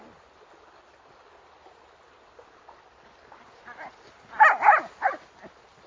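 A dog barking: one short bark at the start, then a quick run of three or four loud barks near the end.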